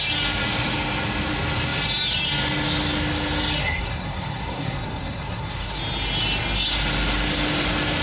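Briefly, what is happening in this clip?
CNC router at work.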